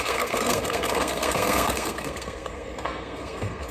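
Plastic vegetable packaging rustling and crinkling as bags are handled, with small knocks of packages set down on a kitchen counter. It is busiest in the first couple of seconds, with the sharpest knock just past the middle of that stretch, then quieter.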